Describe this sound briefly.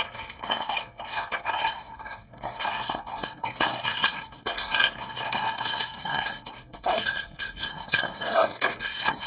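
A Labrador licking a stainless steel food bowl and shoving it over a concrete floor, the bowl clanking and ringing over and over.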